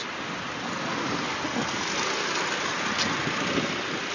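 Road traffic: a steady hiss of car tyres on the wet street.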